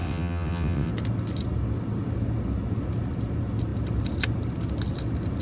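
Light clicks and scrapes of a small screwdriver prying the trim cap off a Ram 1500's rotary shift knob, scattered at first and coming thicker in the second half. A steady low hum from the truck cab runs underneath.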